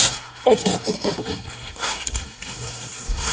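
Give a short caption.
French bulldog vocalising close up: a string of short noisy sounds.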